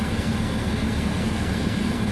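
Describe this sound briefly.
Automatic car wash working over a dually pickup, heard from inside the cab: a steady low rumble of the wash machinery and the truck's idling engine.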